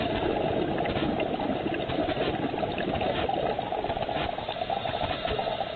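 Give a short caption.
Underwater ambience.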